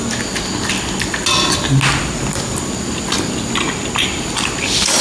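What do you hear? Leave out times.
A man eating with his fingers: a couple of sharp clicks and small chewing sounds.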